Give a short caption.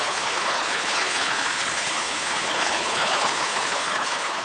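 Road traffic rushing past close by, a steady wash of engine and tyre noise.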